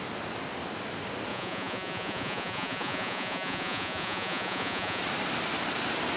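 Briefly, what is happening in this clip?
Steady rushing of river water pouring over a low weir and churning into white water below.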